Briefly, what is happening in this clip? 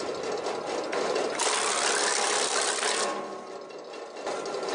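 Red Dragon RP-120 wood chunker, an electric motor turning knife shafts with eight knives each, running steadily.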